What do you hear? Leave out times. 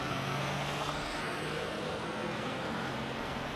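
Street traffic: city buses and cars with their engines running, the engine pitch rising several times as vehicles pull away, over steady road noise.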